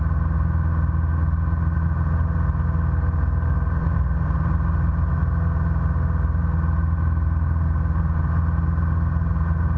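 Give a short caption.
Single-engine light aircraft's piston engine and propeller running steadily in cruise, heard from inside the cockpit.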